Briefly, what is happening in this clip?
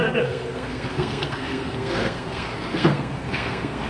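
Indistinct chatter from several young people moving through a building, with footsteps and scattered knocks and thumps.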